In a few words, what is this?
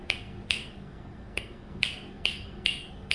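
clicks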